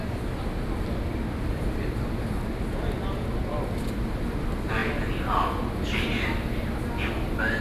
Taipei Main Station - Platform
On the platform waiting for the train, Sony PCM D50 + Soundman OKM II